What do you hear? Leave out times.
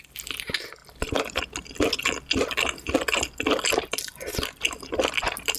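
Close-miked chewing of homemade pizza: crust crunching and wet, sticky mouth sounds in quick trains of crackles, with a few short pauses.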